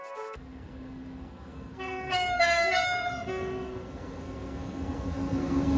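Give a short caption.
PKP Intercity express train hauled by an EP09 electric locomotive.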